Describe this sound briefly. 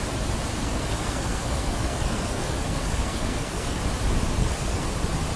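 A rain-swollen waterfall pouring down a rock gorge and churning over boulders: a loud, steady rush of water.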